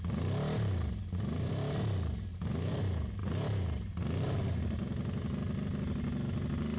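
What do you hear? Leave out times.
The 1978 Isle of Man TT-winning Ducati's 90-degree V-twin race engine being blipped over and over.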